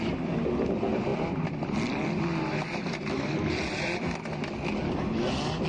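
Several car engines revving hard together in a no-rules car race, their pitches rising and falling over one another without a break, with a steady hiss of tyres on the track.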